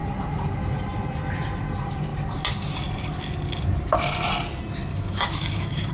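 Roasted chironji seeds poured from a plate into an empty stainless-steel mixer-grinder jar, with a brief rattle of seeds hitting the steel about four seconds in. Two sharp clicks come before and after it.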